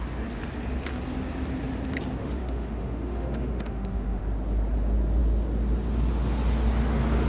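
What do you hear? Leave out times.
Road traffic.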